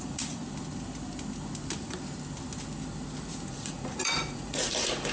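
Kitchenware being handled: a sharp clink about three and a half seconds in, followed by about a second of light clattering, over a steady low hum.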